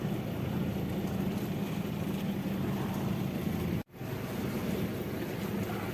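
Outrigger fishing boat's engine running steadily, a low drone with wind and sea noise over it. The sound cuts out suddenly for a moment about four seconds in, then comes back.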